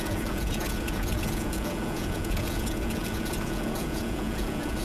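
Cabin noise of a Boeing 737-800 taxiing after landing. Its CFM56-7B engines run at idle as a steady drone, with a low rumble and a faint steady high whine.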